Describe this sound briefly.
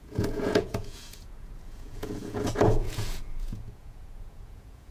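A sharp chisel is pressed down through binder's board to pare a rounded corner.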